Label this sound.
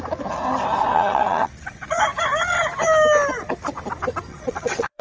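rooster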